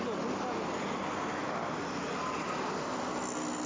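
Steady road and wind noise from riding an electric scooter in traffic.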